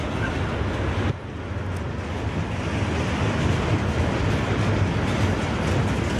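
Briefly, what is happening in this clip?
Freight train rolling past at speed: a steady rumble of wheels on rail.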